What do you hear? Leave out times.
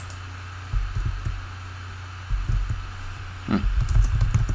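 Keystrokes on a computer keyboard.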